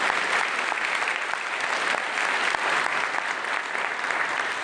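Audience applauding steadily, a dense patter of many hands with single sharp claps standing out, easing slightly near the end.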